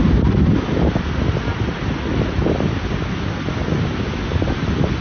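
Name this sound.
wind and surf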